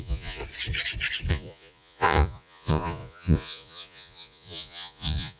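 Scrubbing inside the wet plastic tub of a washing machine, a rough rubbing in irregular strokes with a few short pauses.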